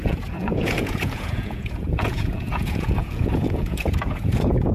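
Wind buffeting the microphone, with scattered rustles and knocks of a fishing net being hauled by hand over the side of a small wooden outrigger boat.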